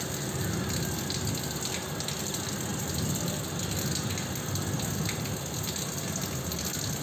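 Steady rain falling during a thunderstorm, with a continuous low rumble underneath.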